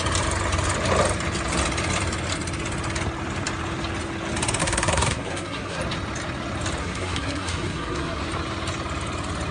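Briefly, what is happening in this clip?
Diesel engines of a Sonalika tractor and a JCB 3DX backhoe loader running with a steady drone. The sound shifts abruptly a few times.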